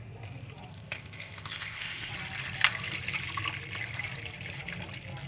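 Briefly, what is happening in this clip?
Kitchen tap running into a plastic bowl of dried beans as they are rinsed and stirred by hand, the water splashing into the bowl.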